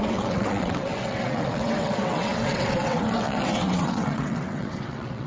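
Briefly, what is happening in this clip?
Super late model stock cars' V8 engines as the pack passes by, the engine pitch dropping as the cars go past.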